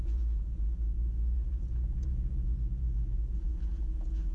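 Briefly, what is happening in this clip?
Toyota Tacoma pickup driving up a dirt mountain trail, heard from inside the cab: a steady, loud low rumble of the engine and tyres on the gravel.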